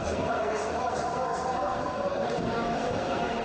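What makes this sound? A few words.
whistle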